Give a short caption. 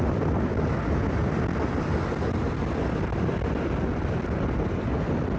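Wind buffeting the microphone and road noise from a moving car: a steady, loud, low rumble.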